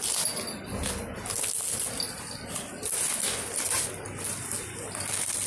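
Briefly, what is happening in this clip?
A dog chewing on a corn on the cob and tearing off its husks: irregular crunching and crackling of husks and kernels.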